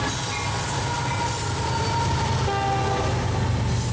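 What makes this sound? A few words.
freight train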